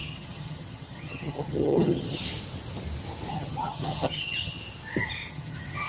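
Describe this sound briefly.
Forest ambience: a steady high-pitched insect drone.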